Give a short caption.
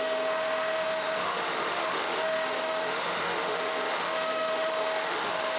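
Corded electric leaf blower running steadily: a rush of air with a steady whine through it, blowing out a ceiling light fixture.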